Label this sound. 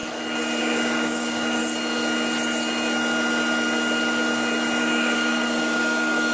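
belt grinder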